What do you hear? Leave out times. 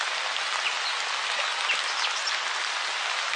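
Steady rain sound: an even hiss with faint scattered ticks and drips.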